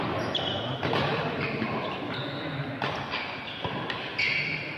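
Badminton rally: several sharp racket hits on the shuttlecock, with short high squeaks of shoes on the court and voices chattering in the background.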